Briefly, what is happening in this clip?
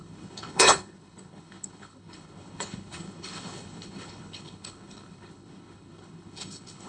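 Kitchenware clinking on a counter.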